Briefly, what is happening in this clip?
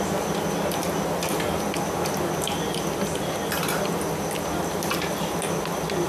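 Bengal kitten eating wet cat food from a stainless steel dish: small wet chewing and lapping clicks, irregular throughout.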